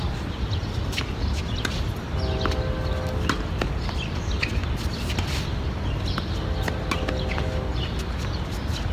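Tennis rally: racket strings striking the ball, a sharp pop about three and a half seconds in and another a little after seven seconds, with fainter hits and bounces between, over a steady low background rumble.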